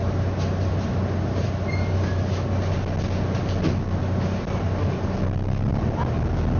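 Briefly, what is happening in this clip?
Singapore city bus on the move, heard from inside the cabin: a steady engine and drivetrain hum with light rattling and a few brief high squeaks.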